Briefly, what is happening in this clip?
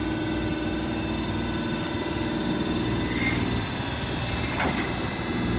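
EF210 electric locomotive humming steadily at a station.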